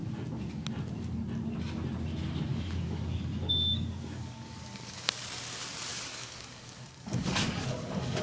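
Schindler hydraulic elevator car travelling down with a steady low hum that fades out about four to five seconds in. A short high beep comes just before the hum ends. From about seven seconds, background voices come in.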